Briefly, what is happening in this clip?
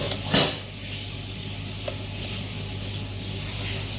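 Spatula knocking and scraping against a stainless steel saucepan as thick batter is scraped out of it: a dozen or so short, sharp clinks and knocks at irregular intervals over a steady hiss and low hum.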